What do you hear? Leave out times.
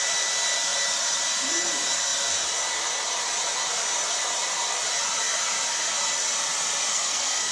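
Hand-held hair dryer running steadily: an even rush of blowing air with a faint high motor whine through it.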